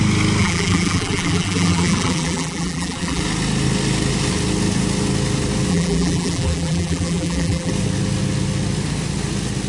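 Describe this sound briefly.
Engines of a Cub Cadet riding lawn mower and a towed walk-behind push mower running steadily together. The riding mower's belt is broken, so the push mower does the cutting.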